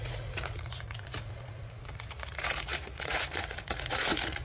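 Clear plastic packaging sleeve of a metal cutting die crinkling and crackling as it is handled, with scattered clicks, busiest in the second half and loudest about four seconds in.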